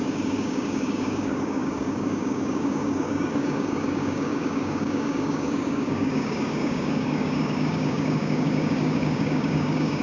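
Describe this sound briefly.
High-speed four-lane napkin paper making machine running.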